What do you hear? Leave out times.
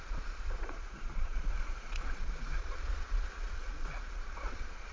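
Whitewater rapids rushing and splashing around a kayak, with splashing paddle strokes, close to the microphone with a heavy low rumble of water and wind buffeting.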